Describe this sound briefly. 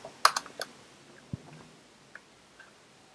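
Computer keyboard typing.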